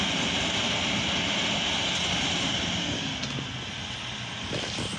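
Diesel engine of a garbage truck idling, a steady low rumble heard from across the street. A few light knocks come near the end.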